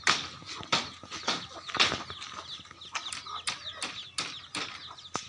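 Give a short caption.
Birds chirping: many short, sharp chirps in a quick, irregular stream.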